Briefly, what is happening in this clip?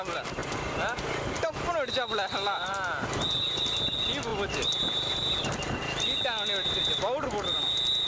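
A loud, excited voice shouting or calling over the race.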